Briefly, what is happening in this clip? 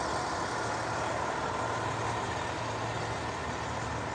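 Steady low drone of idling diesel truck engines.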